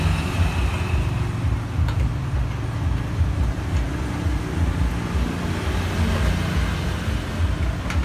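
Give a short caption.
Steady low mechanical rumble of a running machine, pulsing quickly and evenly, with a couple of faint clicks.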